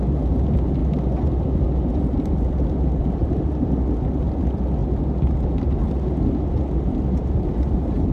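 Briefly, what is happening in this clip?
Steady low rumble of a car's tyres and engine heard from inside the cabin while driving on a snow-covered highway.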